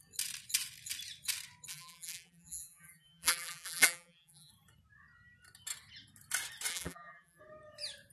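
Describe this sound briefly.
Whole spices and garlic cloves being dropped onto a stainless-steel plate: coriander seeds poured from a small steel cup patter and rattle on the steel, with clinks of pieces being set down. The rattling comes in several bursts.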